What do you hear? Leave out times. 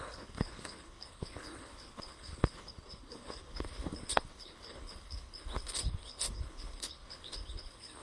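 Insects calling in a steady high-pitched chorus of rapid repeating chirps.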